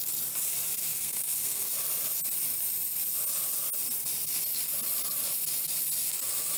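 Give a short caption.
CryoIQ PRO cryo pen with a D3 tip hissing steadily as it jets freezing gas onto a skin mass during a freeze cycle. There are a couple of faint ticks.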